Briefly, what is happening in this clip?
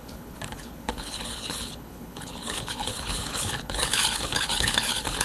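Wire balloon whisk stirring cornstarch into a thick cream-cheese filling in a glass bowl: soft wet swishing with fine scraping ticks of the wires against the glass.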